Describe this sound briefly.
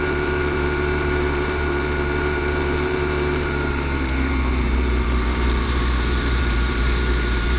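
Kolb Firestar II ultralight's engine and propeller droning steadily in flight.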